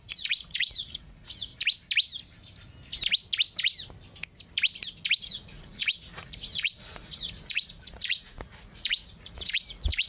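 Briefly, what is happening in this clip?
Bar-winged prinia (ciblek) singing.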